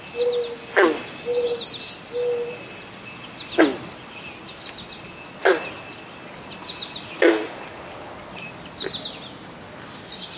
Frog Pond 1 - Harvest Moon Trail - Wolfville NS
A field-recording from the Harvest Moon Trail near Wolfville, Nova Scotia, Canada. This frog pond has loads of bullfrogs that sound like plucked, loose banjo strings. Every now and then one plops in the water and swims to a different point.
birds, frogs, field-recording, crickets, marsh, nature, cicada